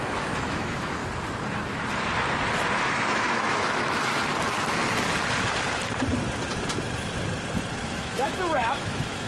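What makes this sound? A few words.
car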